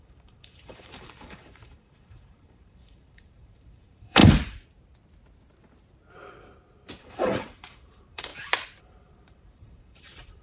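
A shot from a traditional wooden bow: a single sharp crack of the released string and the arrow striking, a little under halfway through. Later comes soft rustling and scraping as the next arrow is drawn and nocked on the bow.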